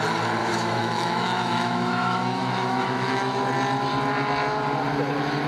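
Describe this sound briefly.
Several stock car engines running hard as a pack of race cars laps the track, their overlapping pitches drifting up and down.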